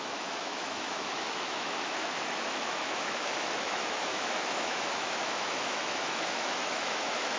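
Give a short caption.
Fast-flowing mountain river rushing and splashing over rocks and a stone weir as white water.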